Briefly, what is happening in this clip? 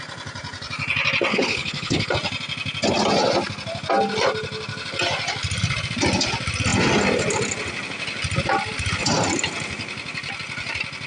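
Shovel scraping and metal knocking as concrete mix is spread into the mould of a concrete block-making machine.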